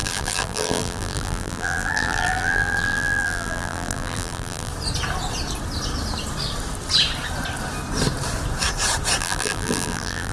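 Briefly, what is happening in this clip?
Large kitchen knife sawing through rolls of beef wrapped in lamb fat and striking a wooden cutting board, in short bouts of strokes. Chickens cluck in the background.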